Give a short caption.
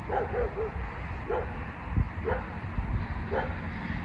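An animal's short calls, about a dozen spread unevenly, some coming in quick pairs, over a steady low rumble.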